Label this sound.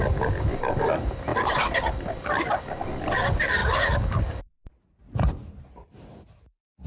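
pig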